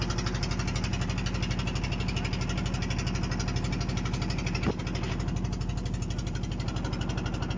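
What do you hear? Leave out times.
A boat's engine running steadily as the boat cruises across open water.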